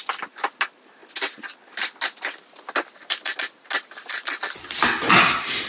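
Chef's knife chopping a shallot on a wooden chopping board: quick, irregular taps of the blade striking the board, several a second. Near the end the tapping gives way to a short, soft rush of noise.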